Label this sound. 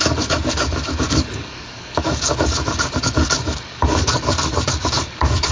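oil pastel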